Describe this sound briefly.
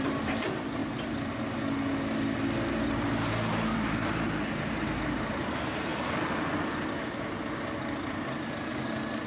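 Cat 323D tracked excavator's six-cylinder diesel running steadily under load while it digs, with a few sharp knocks of the bucket and steel.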